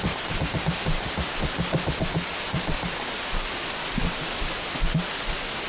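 Paintball marker firing a rapid string of shots, about eight a second, for roughly three and a half seconds. A few more single shots follow, including a quick pair.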